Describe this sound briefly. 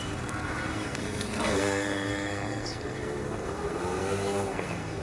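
Street traffic ambience.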